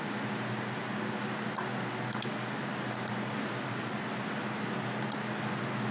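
Six faint, sharp computer mouse clicks, two of them in quick pairs, heard over a steady low hum and hiss.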